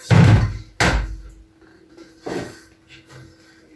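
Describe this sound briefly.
Metal pump parts and hand tools being picked up, handled and set down on a workbench while an electric water pump is put back together: scattered knocks and clinks, with a handful of louder thumps, over a faint steady hum.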